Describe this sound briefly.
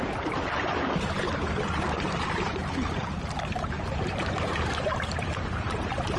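Shallow seawater sloshing and splashing around rocks as people wade through it, with scattered sharp clicks.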